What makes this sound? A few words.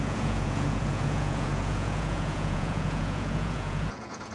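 boat engine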